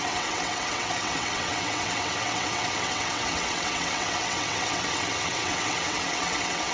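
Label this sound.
band sawmill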